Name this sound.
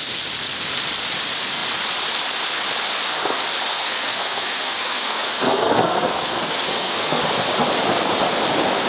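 rain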